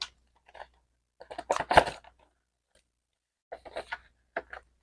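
Paper bills and the plastic envelope pages of a cash binder rustling and crinkling as cash is tucked in and a page is turned, with a light tap about two seconds in, the loudest sound.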